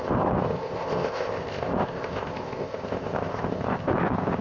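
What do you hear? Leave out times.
Wowgo electric skateboard rolling along rough tarmac, its wheels rumbling steadily, with wind buffeting the microphone. Several sharp knocks stand out.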